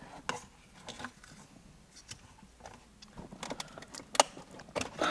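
Scattered light clicks and rattles of a car's plastic center-console trim panel being lifted and handled, with a sharper click about four seconds in and a short rustle near the end.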